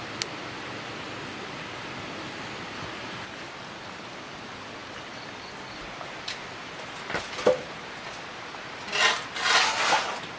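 Steady rushing of running water. A few sharp knocks come about seven and a half seconds in, and short scraping bursts follow near the end.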